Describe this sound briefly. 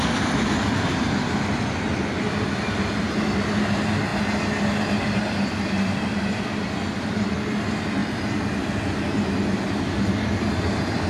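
A BNSF intermodal freight train passes at speed.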